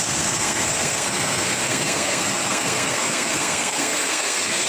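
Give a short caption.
High-pressure water jet from an HTP power sprayer's lance nozzle, a loud, steady hiss of spray striking a concrete floor.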